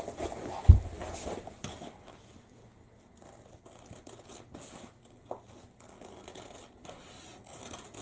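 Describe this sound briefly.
A knife blade cutting through roller blind fabric in small scratchy strokes.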